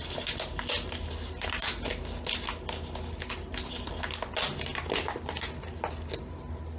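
Foil-lined loose-leaf chewing tobacco pouch crinkling and crackling as it is handled and opened, a run of irregular sharp crackles that die down near the end.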